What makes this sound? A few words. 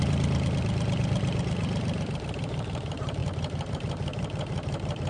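boat engine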